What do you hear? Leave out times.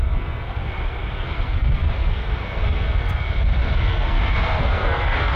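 Boeing 747-400's four jet engines at takeoff power during the takeoff roll and lift-off.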